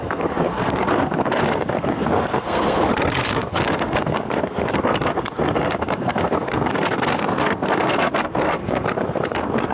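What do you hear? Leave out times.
Wind rushing over the microphone of a moving car, over the car's road and engine noise, with frequent brief gusts.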